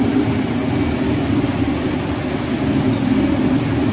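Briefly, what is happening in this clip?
Steady drone of a ship's running engine-room machinery, a constant low hum with a mechanical haze over it, and a few faint small clicks from the pump parts being handled.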